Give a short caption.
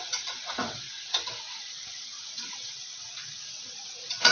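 Jalebis sizzling as they deep-fry in hot oil in a steel pan, a steady crackling hiss. A few sharp clicks and knocks cut through it.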